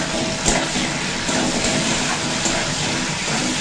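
Okra pieces frying in hot mustard oil in a steel kadai, a steady sizzle.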